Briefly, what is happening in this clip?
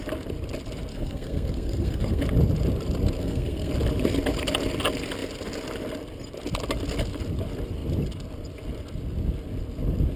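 Mountain bike riding down a dry dirt singletrack: a steady rumble of tyres on the dirt, with frequent knocks and rattles from the bike over bumps, and wind on the helmet-camera microphone. The rumble swells and fades with speed.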